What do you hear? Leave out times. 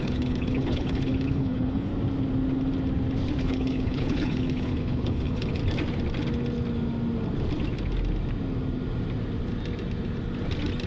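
Steady running hum and rumble of a moving road vehicle heard from inside it, with light rattling at times.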